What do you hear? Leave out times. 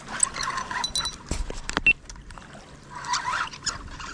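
Wind and water ambience at the rocks with small clicks of a spinning reel being handled.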